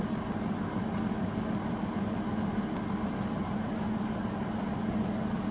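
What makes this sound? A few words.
machine hum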